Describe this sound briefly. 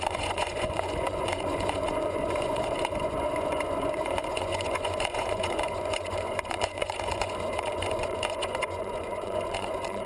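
Continuous ride noise from a mountain bike rolling down a dirt trail, picked up by a GoPro mounted on the bike: tyre rumble and wind noise, with a dense, irregular clatter of small knocks and rattles.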